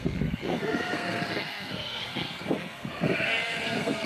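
A large flock of sheep bleating, many calls overlapping, with a longer call held at one pitch about three seconds in.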